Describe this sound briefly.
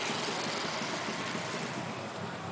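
A motor vehicle going by on the street.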